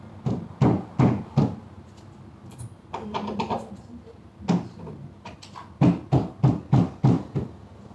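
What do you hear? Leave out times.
Sharp knocks on a particleboard bed frame as it is assembled, with panels or fittings struck into place. A few single knocks come first.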